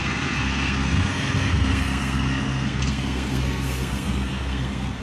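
Outdoor background noise: a steady low hum with hiss, like distant traffic or an engine, and no speech.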